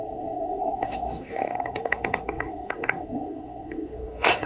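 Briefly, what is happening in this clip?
Hands handling a plastic Play-Doh grill mold and dough: a run of small clicks and taps.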